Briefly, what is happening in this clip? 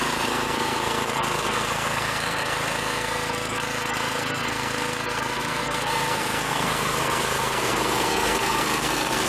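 Toro Snowmaster 724 QXE snowblower's single-cylinder engine running under load as it chews through heavy, melted-and-refrozen snow.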